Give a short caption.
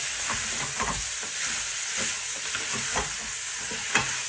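Meat and onions sizzling as they fry in a stainless steel pot, with a wooden spatula stirring and knocking against the pot.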